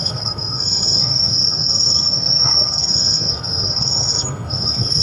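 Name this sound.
insect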